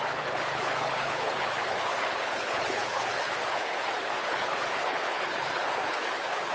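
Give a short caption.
River water rushing steadily.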